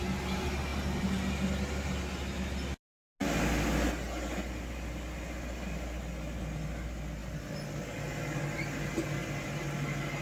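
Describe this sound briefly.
Car driving along a road, heard from inside: a steady low engine and tyre rumble.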